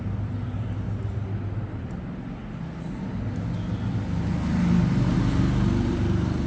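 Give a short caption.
Motor-vehicle traffic in the background: a steady low engine hum.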